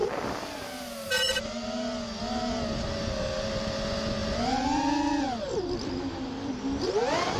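Brushless motors and 5-inch three-blade props of an FPV racing quadcopter whining, the pitch swinging up and down with throttle. A short, higher-pitched chirp comes about a second in.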